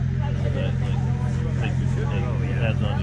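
Steady low drone of a generator engine running continuously, with people talking in the background.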